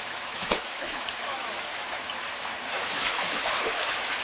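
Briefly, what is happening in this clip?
Swimming-pool water splashing as two girls scramble onto a foam float, over the steady trickle of a pool waterfall.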